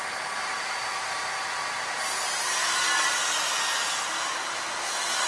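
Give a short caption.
A steady machine whine with several tones that dip and rise together.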